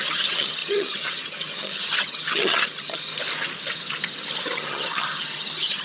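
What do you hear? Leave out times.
Water splashing and trickling as African elephants drink at a waterhole, with scattered small clicks.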